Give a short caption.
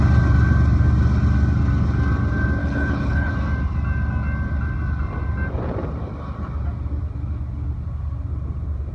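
BNSF freight train of covered hopper cars rolling through a grade crossing, with a steady rumble of wheels on rail.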